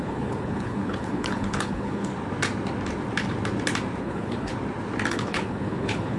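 Light scattered clicks and crinkles of thin plastic as the printed seal is peeled back off the toy half of a Kinder Joy egg and the plastic pod is opened, over a low steady hum.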